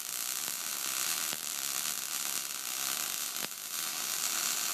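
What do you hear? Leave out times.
MIG welder arc crackling and buzzing as a bead is run on steel, laying down the weld with little spatter.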